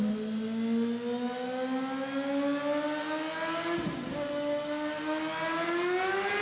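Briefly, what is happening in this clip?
2017 Suzuki GSX-R1000 inline-four revving hard on a test bench, accelerating up through the gears on its stock exhaust. Its pitch climbs steadily, with two brief drops at upshifts, under a strong hiss.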